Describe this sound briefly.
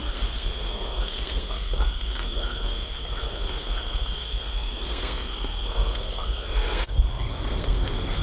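Night-time chorus of insects and crickets: a steady, high-pitched shrill that goes on without a break, over a low rumble, with a few faint rustles.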